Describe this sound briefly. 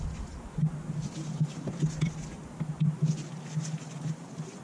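Screwdriver working the screws on a Zenith 30IZ carburettor: irregular small metal clicks, taps and scrapes as the carb is turned and the screws are worked, over a steady low hum.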